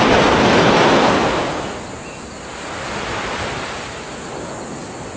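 A gust of wind rushing through garden foliage: a rising and falling whoosh that peaks about half a second in, followed by a weaker second gust.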